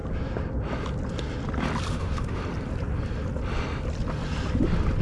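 Wind buffeting the microphone over water noise around a small inflatable boat, with a louder moment about four and a half seconds in.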